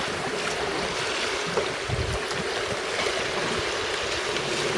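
Steady noise of wind and the sea washing against the breakwater, with a brief low thump about two seconds in.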